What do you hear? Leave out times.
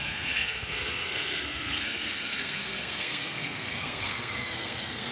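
Airbus A310-300's twin turbofan engines at takeoff power as the airliner climbs out overhead: a steady jet roar with a high whine that slowly falls in pitch as it passes and moves away.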